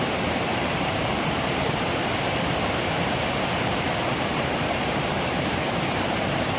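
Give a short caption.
Water spilling over a low concrete weir in a steady rush, the overflow tumbling through rocks below.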